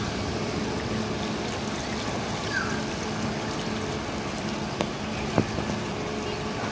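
A steady low engine hum over a constant noisy wash, with a few faint clicks and two short high chirps.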